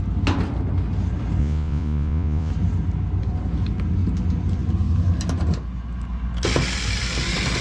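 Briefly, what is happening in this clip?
A Makita 18V cordless impact driver runs in about seven short bursts, backing out sheet-metal panel screws.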